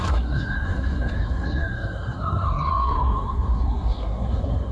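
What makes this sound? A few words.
siren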